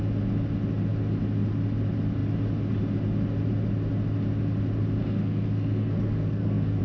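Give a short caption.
Tractor engine running steadily at working speed, driving a Teagle Tomahawk 8500 bale processor as it blows straw bedding, heard from inside the cab as a loud, even hum.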